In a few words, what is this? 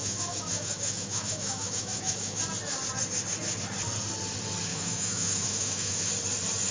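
pressure cooker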